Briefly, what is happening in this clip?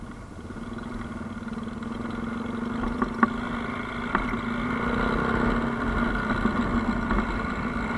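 Vehicle engine running steadily at low revs on a dirt track.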